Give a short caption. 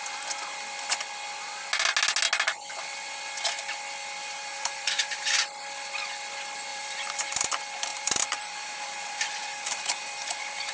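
Workshop hand work: scattered clicks, taps and knocks of tools being handled.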